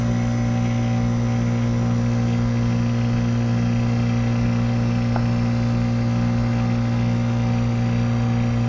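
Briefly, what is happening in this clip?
WaterFurnace geothermal heat pump running with a steady low hum while it is being recharged with refrigerant.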